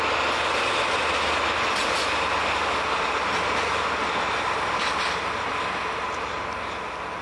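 Freight train hauled by DD51 diesel-hydraulic locomotives receding into the distance: a steady rumble of engines and wheels that grows fainter throughout.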